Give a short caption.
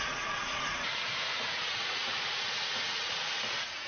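Oil burner firing in a steam locomotive's firebox on waste vegetable oil: a steady roar of flame with a low rumble.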